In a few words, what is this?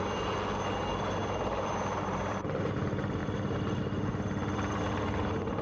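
aircraft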